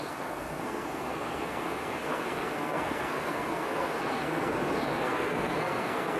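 Long freight train hauled by an EF210 electric locomotive approaching: a steady rumble of wheels on rails that grows gradually louder. A few short high squeaks sound over it.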